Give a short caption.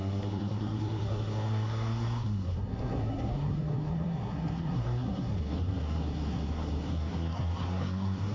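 Front-wheel-drive stock race car's engine, heard from inside the stripped cockpit. It revs up and drops back over and over.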